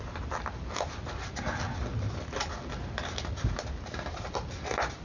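Stiff paper crinkling and crackling as fingers press the glued zigzag tabs of a paper sphericon together: faint, irregular small clicks, with one sharper click near the end.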